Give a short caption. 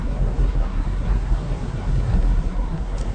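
Car driving on a wet road, heard from inside the cabin: a steady low rumble of engine and tyres.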